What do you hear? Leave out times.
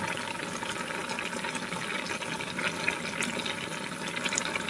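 A fish stew boiling hard in an aluminium pot: a steady bubbling hiss dotted with small crackles and pops.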